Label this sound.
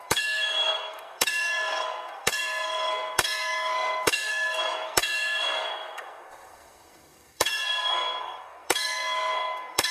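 gunshots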